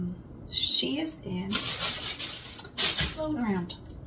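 A woman's voice speaking quietly in a few short phrases, with brief hiss-like noises between them.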